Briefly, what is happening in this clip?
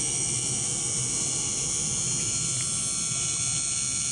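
Small liquid-circulation pump running with a steady low rumble as water is pumped through tubing into a glass jar.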